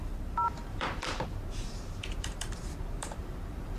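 A mobile phone's short two-tone beep as the call ends, then clicks and taps at the desk: two louder knocks about a second in and a quick run of light, sharp clicks like computer keys a little later.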